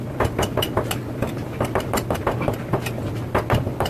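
Chef's knife slicing mushrooms on a plastic cutting board: faint, quick taps of the blade on the board, about four or five a second in an uneven rhythm.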